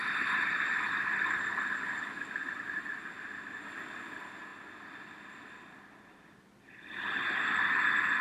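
Ujjayi breathing: a slow, hissing breath drawn through a narrowed throat with the lips sealed. One long breath starts sharply just after the start and fades away over about six seconds, and the next begins about six and a half seconds in.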